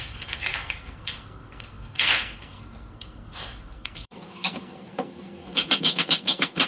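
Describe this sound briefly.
Cleaver slicing a red onion on a wooden chopping board.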